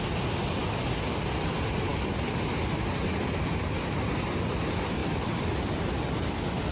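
Fast mountain stream in spate, white water pouring over boulders: a loud, steady rush of water.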